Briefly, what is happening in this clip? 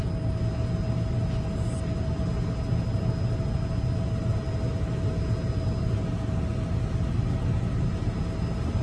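Helicopter in flight heard from inside the cabin: a loud, steady drone of rotor and engine with a thin, steady whine above it.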